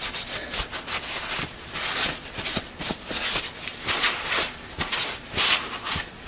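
Paper towel wet with mineral spirits rubbed over a wooden hand-saw handle, a scuffing wipe in quick, uneven repeated strokes.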